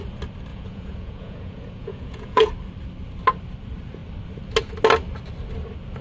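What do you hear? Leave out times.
A sheet of ice in a plastic tub being pried loose with a thin metal tool: irregular sharp cracks, clicks and scrapes as the tool works at the edge and the ice breaks free of the tub, some in quick clusters.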